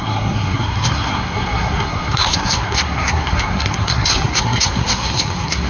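Raccoon crunching Froot Loops cereal: sharp, crisp crackles coming irregularly a few times a second, starting about two seconds in, over a steady low rumble.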